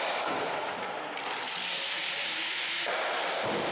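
An ice stock's running sole sliding across a hard lane after being thrown: a loud, steady rushing hiss that turns brighter about one and a half seconds in and dies away about three seconds in as the stock slows to rest.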